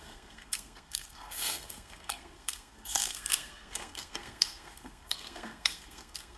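Close-up eating sounds: biting into and chewing pan-fried tofu, soft and wet, with several sharp little clicks in the second half.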